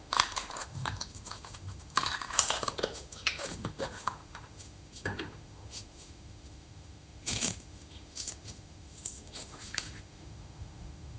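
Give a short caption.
Clear glitter slime being squeezed out of its plastic containers and kneaded by hand: an uneven run of small wet clicks and pops.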